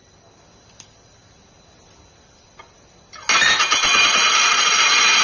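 A couple of faint clicks, then a loud harsh scraping noise of about two seconds that starts about three and a half seconds in and stops abruptly.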